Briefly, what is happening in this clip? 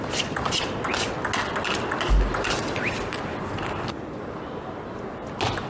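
Table tennis rally: a celluloid-type ball is struck back and forth, with quick irregular clicks of ball on rubber paddles and table echoing in a large hall.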